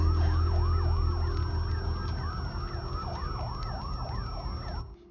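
Emergency vehicle siren in a fast yelp, its pitch sweeping down and up about three times a second over a low steady drone. It cuts off suddenly about four and a half seconds in.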